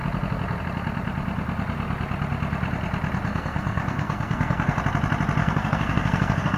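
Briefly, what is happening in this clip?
Small Honda tractor's engine running steadily, slowly growing fainter as it manoeuvres away.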